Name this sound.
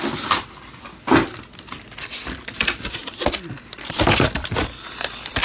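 plastic packaging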